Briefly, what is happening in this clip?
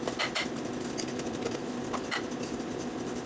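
Scattered light clicks and taps of a kitchen utensil against a mixing bowl and baking pan as brownie batter is moved into the pan, over a steady low hum.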